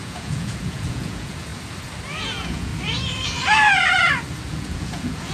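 Cats meowing: two or three short rising-and-falling calls, then a louder, longer meow about three and a half seconds in.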